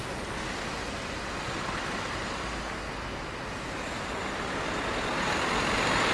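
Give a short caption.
Street traffic.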